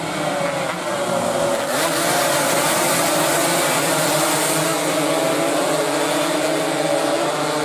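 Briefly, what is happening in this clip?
A pack of small road-racing motorcycles running hard at high revs, several engines overlapping, their pitches climbing and dropping as they accelerate, shift and brake.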